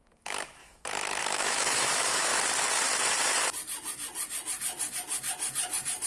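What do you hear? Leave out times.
Abrasive hand-working on a knife part.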